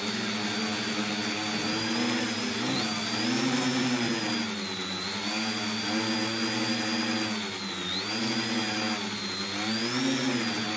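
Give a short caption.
Tricopter's three electric motors and propellers, heard close up from the phone mounted on the craft, buzzing with a high whine over them. The pitch rises and falls as the throttle changes.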